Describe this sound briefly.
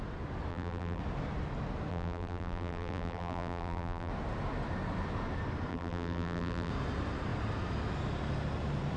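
Traffic passing close on a city street.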